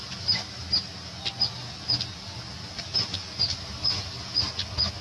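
Short high-pitched chirps repeating irregularly, about two a second, from a small bird calling, with a few faint clicks between them.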